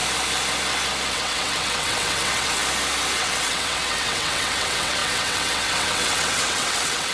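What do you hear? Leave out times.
Belt grinder running steadily with a constant motor hum.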